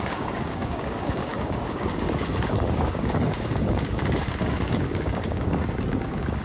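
Wind buffeting the microphone: a loud, uneven noise heaviest in the low end, with no clear tones.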